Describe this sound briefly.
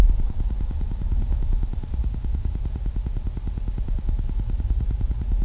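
Low, steady rumble of a car's engine and tyres heard from inside the cabin, swelling and easing with the traffic.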